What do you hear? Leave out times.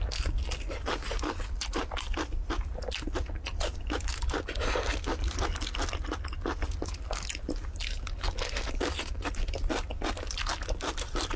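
Close-miked eating: continuous crunching and chewing with many sharp, wet mouth clicks over a low steady hum, from a person eating eggs in chili sauce with sliced onion.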